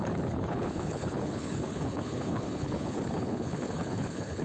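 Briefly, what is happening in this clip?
Wind rushing over the microphone of a Yezdi Adventure motorcycle cruising steadily, with the bike's single-cylinder engine running underneath. The sound is a loud, even rush with no change in pace.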